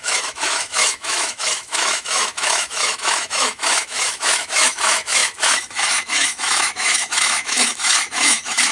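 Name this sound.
hand saw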